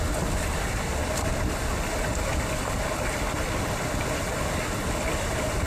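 Small stream flowing, a steady wash of running water with a few faint clicks.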